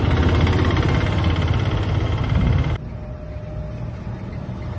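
A motor vehicle engine running amid street traffic noise. It cuts off abruptly about three seconds in, leaving a quieter background with a faint steady hum.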